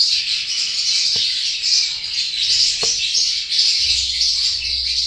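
A dense, continuous high-pitched chirping chorus, with a couple of faint light taps.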